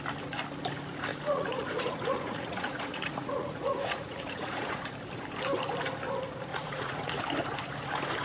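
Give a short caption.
Small lake waves lapping close by, a faint run of irregular soft splashes and trickles over a steady low hum.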